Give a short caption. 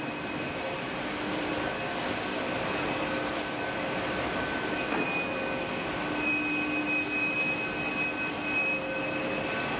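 Cable factory production machinery running: a steady machine drone with several held whining tones over a noisy background.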